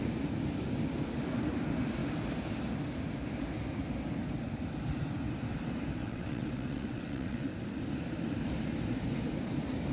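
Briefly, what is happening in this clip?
Ocean surf breaking and washing up the beach as a steady rumble, with wind buffeting the microphone.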